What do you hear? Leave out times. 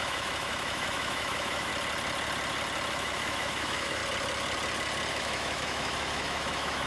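1998 Peterbilt 385 tractor's heavy diesel engine idling steadily.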